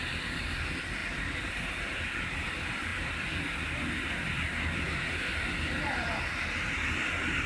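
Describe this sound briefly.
Sawmill log-processing line running: a steady mechanical din from the multi-blade rip saw's motors, spinning blades and log conveyor.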